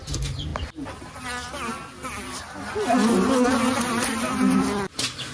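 A flying insect buzzing close to the microphone, its hum wavering up and down in pitch and swelling louder midway before cutting off suddenly about four and a half seconds in.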